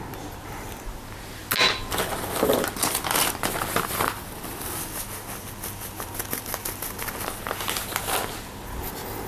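Thin paper or plastic sheet crinkling and tearing as it is handled and pressed down by hand, with one sharp snap about one and a half seconds in, then a flurry of rustling and lighter scattered ticks.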